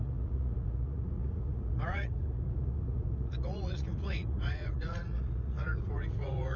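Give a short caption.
Steady low road and engine rumble of a 2017 Honda Civic EX-T heard from inside the cabin while driving at cruising speed, with a man's voice talking over it.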